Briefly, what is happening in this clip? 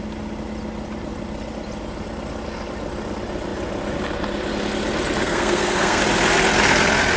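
A vehicle engine idling steadily.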